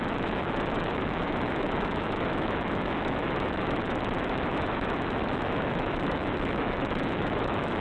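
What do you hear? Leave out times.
Steady, loud rushing of wind over the onboard microphone of a Nano Goblin FPV flying wing in flight, even in level throughout, with no clear motor tone.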